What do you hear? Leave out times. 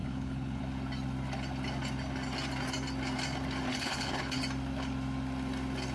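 A 1994 Kubota KX41 compact excavator's three-cylinder diesel engine running steadily while the boom and arm are worked.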